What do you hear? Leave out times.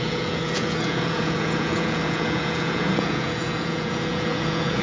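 A few sharp clicks.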